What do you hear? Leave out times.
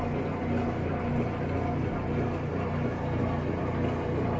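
Top-loading Kenmore washing machine running mid-cycle, its motor giving a steady low hum.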